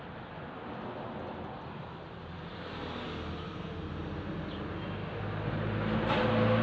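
A motor vehicle on the road approaching. Its engine hum and road noise grow steadily louder and are loudest near the end.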